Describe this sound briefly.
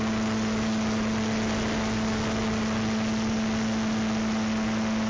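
ParkZone T-28's E-flite Power 10 brushless electric motor and propeller running loudly and steadily in flight, recorded from on board over a hiss of rushing air.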